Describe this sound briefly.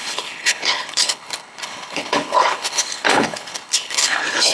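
Cutlery clinking on dishes as people eat: metal chopsticks, forks and spoons tapping and scraping on plates and bowls in scattered clicks.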